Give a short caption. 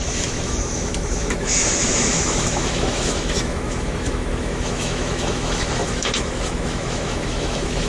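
A boat's engine running steadily under wind and water noise.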